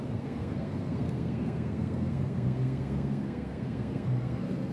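Outdoor city street ambience: a steady low rumble of road traffic, swelling a little as vehicles pass.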